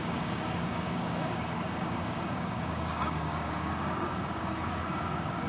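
Yanmar AG600A rice combine harvester running steadily as it cuts through the paddy, its diesel engine giving an even, unchanging note.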